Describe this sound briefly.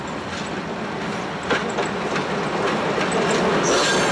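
Vintage Alco diesel locomotive hauling two steel passenger carriages, approaching and passing close by. Its engine and wheel noise grow steadily louder.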